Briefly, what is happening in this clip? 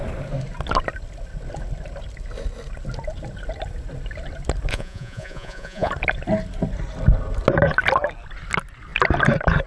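Muffled underwater sound through a submerged camera's waterproof housing: water gurgling and sloshing, with irregular knocks and clicks.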